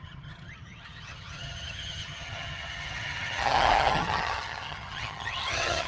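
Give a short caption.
Two-wheel-drive Traxxas rally RC car with a Hobbywing QuicRun 10BL120 brushless motor, whining up and down in pitch as it speeds up and slows through several passes. Its Mudboss tires squeal and skid on concrete as it slides.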